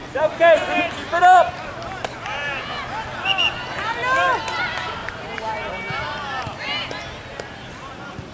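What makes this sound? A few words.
voices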